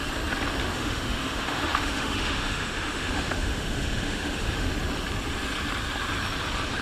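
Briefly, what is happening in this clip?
Mountain bike rolling along a dry dirt singletrack.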